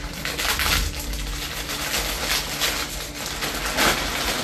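Plastic wrapping crinkling and rustling in irregular bursts as it is handled at the roots of a bare-root fruit tree, with a louder rustle about three and a half seconds in.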